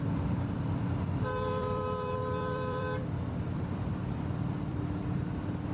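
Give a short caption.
Intercity bus engine running steadily at speed, heard from inside the driver's cab. The bus horn sounds two long blasts, a steady chord of several tones.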